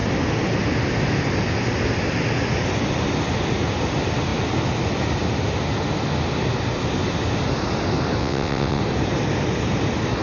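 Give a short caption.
Steady outdoor noise of ocean surf and wind.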